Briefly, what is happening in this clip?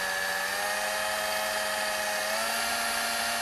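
Electric drill spinning up to wind fine 36-gauge Ni80 wire around a core of three 27-gauge Ni80 wires for an Alien coil.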